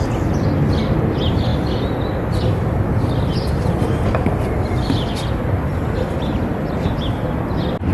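Outdoor ambience: many short, high bird chirps over a steady low background noise, with a single sharp click about four and a half seconds in. The low noise grows louder near the end.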